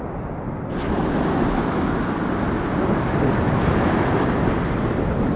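Steady rushing of wind buffeting the microphone over surf on the shore, growing louder about a second in.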